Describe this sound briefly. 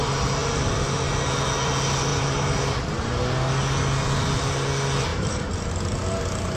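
Stihl handheld two-stroke leaf blower running at speed, its engine pitch shifting as the throttle changes.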